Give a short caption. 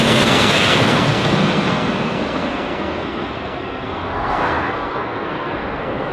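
Airbus A350-1000 jet airliner on final approach with its Rolls-Royce Trent XWB engines, growing louder as it comes in low overhead, with a steady whine over the engine noise.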